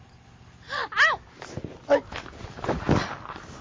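Two short cries, rising and falling in pitch, about a second in, then scuffling of feet and bodies with another brief vocal sound as a woman sags into a man's arms.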